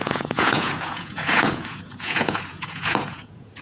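Metal spoon stirring a thick mix of cream, crumbled biscuits and chopped nuts in a ceramic bowl: soft scraping, with four sharp clinks of the spoon against the bowl about a second apart.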